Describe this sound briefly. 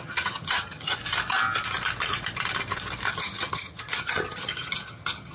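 Corroded pieces of a dead zinc-carbon lantern battery clinking and scraping on a metal tray as they are broken apart and handled: an irregular run of sharp clicks and rattles.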